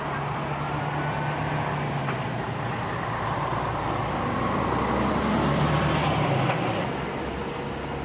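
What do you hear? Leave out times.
Road traffic: vehicle engines and tyre noise.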